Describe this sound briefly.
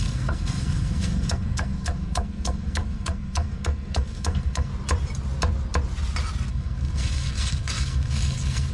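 Cleaver chopping meat on a thick round wooden chopping block.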